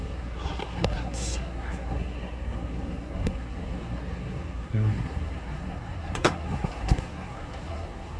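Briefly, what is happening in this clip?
A knife scraping and cutting through crumbly bread in a glass dish, with a few short scrapes and clicks, over a steady low room hum.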